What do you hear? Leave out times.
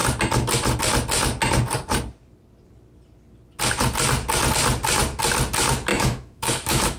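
1926 Underwood four-bank portable typewriter being typed on steadily.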